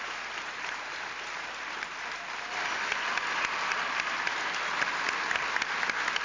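Audience applauding in a hall, a steady mass of clapping that swells louder about two and a half seconds in.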